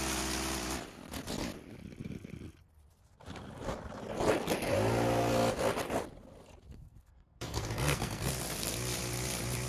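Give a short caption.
Small gas engines of lawn equipment running and changing speed, in several short segments with abrupt cuts between them.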